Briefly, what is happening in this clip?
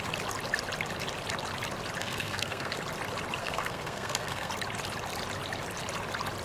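Aquarium water bubbling and trickling steadily as the tank's aeration runs, a continuous patter of small splashes at the surface.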